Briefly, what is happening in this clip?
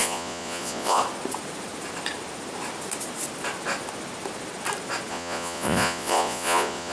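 Scattered soft taps, clicks and slaps of hands against body and clothing while signing.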